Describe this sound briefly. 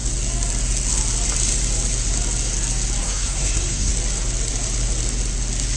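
Belgian waffle batter sizzling as it fills the hot grid cavities of a preheated Gold Medal 5044 waffle dog baker: a steady hiss with a low electrical hum underneath.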